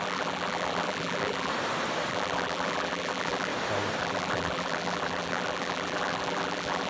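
Shallow, fast-flowing rocky creek rushing steadily over stones.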